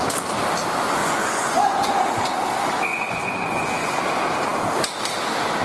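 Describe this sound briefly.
Ice hockey in play: a steady wash of skate blades scraping the ice, with a few sharp clacks.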